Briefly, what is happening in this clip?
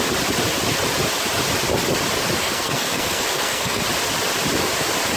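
Waterfall plunging into a pool: a steady rush of falling water.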